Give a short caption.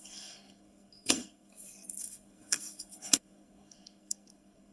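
Sharp, irregular clicks and taps of small phone parts as fingers press a smartphone's circuit board and battery into its open frame, about seven in all.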